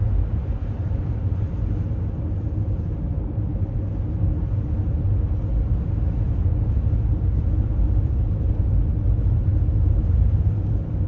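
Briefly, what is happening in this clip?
Vehicle driving on a snow-covered highway, heard from inside: a steady low rumble of tyres and engine.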